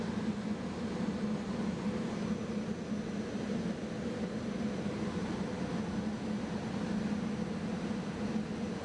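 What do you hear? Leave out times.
SEPTA Silverliner IV electric commuter train standing at the platform, its onboard equipment running with a steady low hum and a faint high whine.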